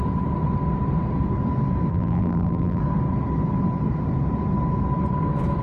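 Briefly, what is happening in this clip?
Cabin noise of a Beijing S1 line maglev train running, a steady low rumble with a steady whine held on one pitch.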